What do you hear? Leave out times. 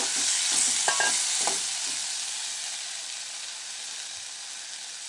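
A steel spoon scraping and knocking against a metal pan in quick repeated strokes as chopped leaves are stirred while they fry.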